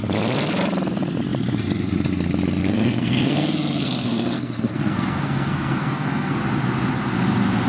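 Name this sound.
car engine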